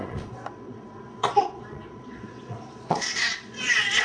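Baby laughing in short bursts: a brief one about one and a half seconds in, and a louder, longer one near the end that falls in pitch.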